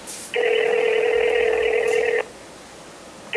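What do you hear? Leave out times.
Phone dialing in touch-tone (DTMF).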